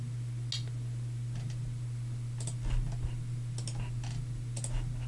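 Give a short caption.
Computer keyboard typing and mouse clicks, faint and irregular.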